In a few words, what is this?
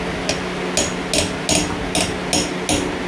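hammer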